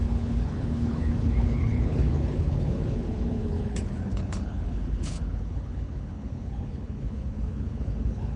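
A steady low mechanical rumble with a faint hum, with a few short sharp clicks about halfway through.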